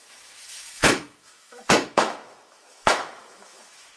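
White spider fireworks, chained on a wick, going off in turn: a hiss of sparks that builds, then four sharp bangs, the first about a second in, two close together near two seconds, and one about three seconds in.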